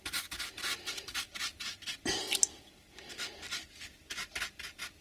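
Paintbrush bristles scrubbing water-thinned PVA glue onto a model railway baseboard: a quick series of scratchy brush strokes, with a short lull a little past halfway.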